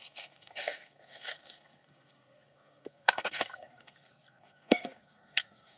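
Handling noise: a sheet rustling and a few sharp knocks and clicks as a tarp, bamboo poles and rope are worked by hand, with two louder knocks about three and five seconds in.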